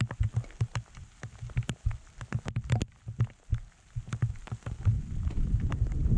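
Footsteps crunching and clicking over loose stones and gravel on a mountain track, irregular and close to the microphone. About five seconds in, wind rumble on the microphone rises.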